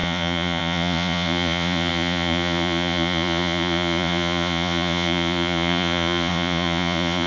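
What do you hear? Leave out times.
AXYZ 4008 CNC router, with a 10 HP HSD spindle, cutting letter shapes out of a sheet, running steadily. A constant whine and cutting noise sit over a low, even hum from the machine.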